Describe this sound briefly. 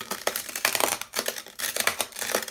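Dry beach sand crunching under a white ceramic knife blade that is pressed and scraped through it on sandpaper.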